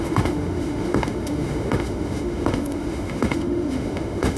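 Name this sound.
footsteps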